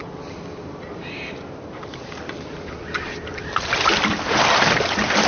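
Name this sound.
water splashing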